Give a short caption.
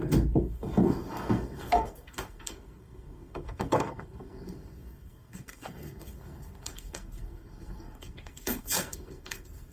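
Small handling noises: scattered clicks, taps and light rustling as small items and packaging are handled on a bathroom counter.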